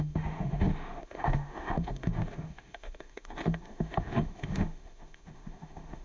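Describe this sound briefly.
Handling noise of a pole-mounted camera being pushed down through a hole in the ice.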